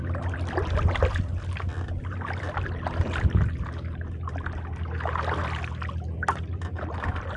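Kayak paddle strokes splashing and dripping water, over a steady low rumble, with a few light knocks.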